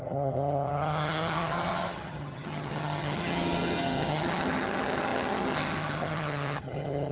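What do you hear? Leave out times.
Mazda rotary engines revving hard and accelerating away, one car after another, the engine note climbing and dropping again and again through the gears.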